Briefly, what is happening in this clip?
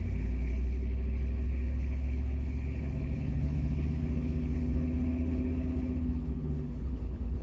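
1977 Ford Bronco's engine heard from inside the cab, pulling away and running along at a steady speed.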